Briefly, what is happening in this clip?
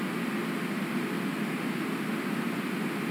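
Steady, unbroken rushing noise picked up by an outdoor webcam microphone, with no distinct events.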